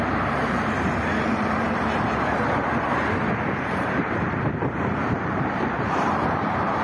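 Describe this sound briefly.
Steady, dense road traffic: a continuous rush of tyres and engines from cars and lorries passing along a multi-lane highway below.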